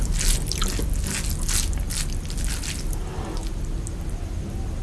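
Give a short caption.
Close-miked mouth sounds of a person eating rice and fish curry by hand: chewing, with wet squishing as the fingers mix and scoop the rice. Three louder bursts of mouth noise stand out as handfuls go into the mouth.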